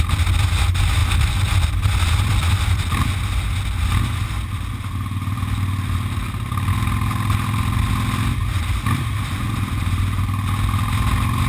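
Cruiser motorcycle engine running steadily at road speed, under a heavy low rumble of wind on a microphone mounted on the bike.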